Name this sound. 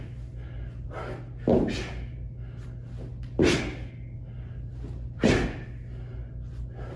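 jump landing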